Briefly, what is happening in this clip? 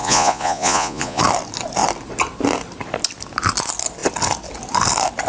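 Close-miked chewing of crispy deep-fried crab: shells and batter crunching and crackling between the teeth in rapid, continuous crunches.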